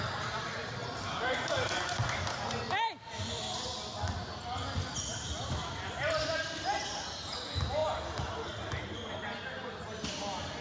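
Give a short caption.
Basketball bouncing on a hardwood gym floor amid players' voices, echoing in a large gym hall.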